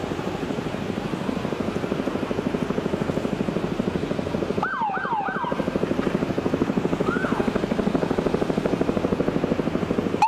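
Police cruiser sirens giving short yelping chirps as the vehicles pass: a quick run of three about five seconds in, another a couple of seconds later, and a sharp rising whoop near the end. Under them runs a steady, rapidly pulsing drone.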